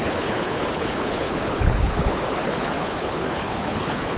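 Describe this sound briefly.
Steady rush of a river running high after days of heavy rain.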